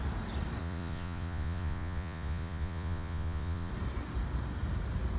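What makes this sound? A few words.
car engine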